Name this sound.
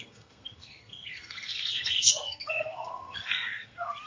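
budgerigar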